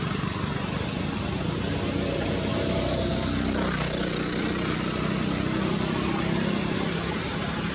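A motor's steady drone, as of a passing vehicle, growing to its loudest about three and a half seconds in and then slowly fading.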